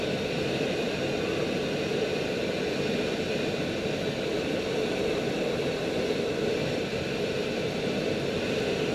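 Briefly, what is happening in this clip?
Steady rush of air over the canopy and fuselage of a 304S Shark sailplane in gliding flight, heard inside the cockpit.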